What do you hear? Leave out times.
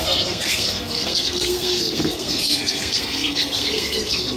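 Many small caged finches chirping together, a busy overlapping chatter of short, high chirps.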